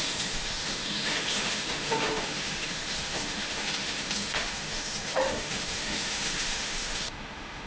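Food sizzling and crackling in a pan on a camp stove, with two sharp clicks a little past the middle. The sizzle cuts off suddenly near the end.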